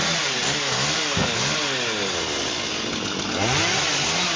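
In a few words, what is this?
chainsaw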